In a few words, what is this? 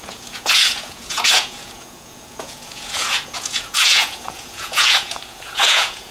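rustling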